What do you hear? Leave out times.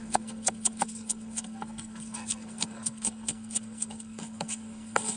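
Kitchen knife chopping shallots, garlic and red chillies on a wooden chopping board: single sharp knocks of the blade on the board at irregular intervals.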